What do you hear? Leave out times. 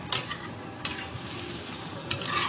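Chicken feet sizzling as they are stir-fried in a wok.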